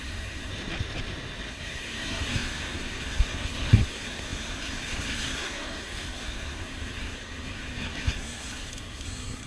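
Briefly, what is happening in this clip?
Spinning reel being cranked steadily, winding in line against a hooked bluefish, over the wash of surf and wind.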